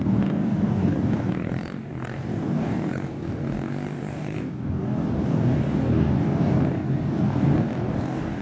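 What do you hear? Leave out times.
Engines of a Ford mud truck and ATVs running and revving as they churn through a deep mud pit, the engine pitch rising and falling.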